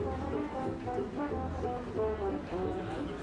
Zwei Strassenmusiker am Eingang zur U-Bahnhaltestelle Eberswalder Straße